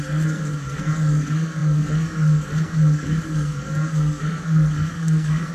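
Hand-cranked DC motor run as a generator, whirring with a steady hum that wavers in pitch about twice a second with each turn of the crank, while it charges a phone through a USB charger.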